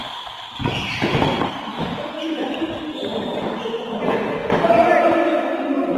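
Badminton rackets striking the shuttlecock in a doubles rally, with sharp hits near the start and about half a second in. Players' voices call out, loudest near the end as the point finishes.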